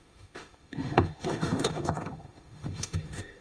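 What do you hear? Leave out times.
Small plastic toy-car parts being handled, pressed and clicked together on a wooden tabletop.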